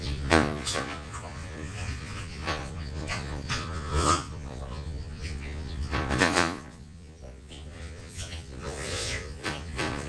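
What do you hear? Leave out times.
Eating at a table: chewing and sipping with scattered clinks and knocks of ceramic mugs and a bowl on a metal tray, over a steady low hum.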